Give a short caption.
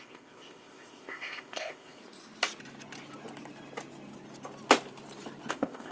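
Masking tape and film being handled and pressed onto a car body panel.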